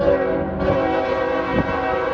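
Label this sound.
train horn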